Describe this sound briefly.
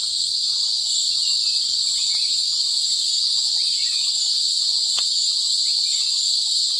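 Steady, shrill chorus of insects.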